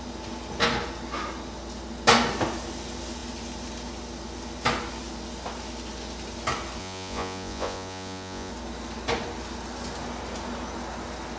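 Halved red potatoes being dropped one by one into a hot roasting pan around a baked chicken: about ten irregular knocks and clinks, the loudest about two seconds in, over a steady faint hum.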